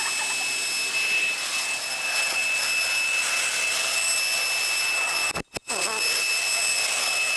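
Electric leaf blower running steadily: a rush of air with a constant high-pitched whine. The sound cuts out for a split second about five and a half seconds in, then resumes unchanged.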